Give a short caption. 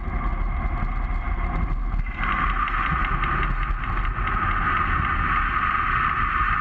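Wind rushing and buffeting over the microphone of a handlebar-mounted GoPro as the bicycle coasts fast downhill: a loud, steady rumbling rush.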